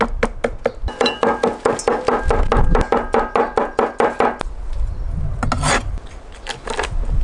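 A steel cleaver chopping pickled chilies and chili bean paste on a wooden cutting board: a quick, steady run of chops for the first half, then slower, scattered chops.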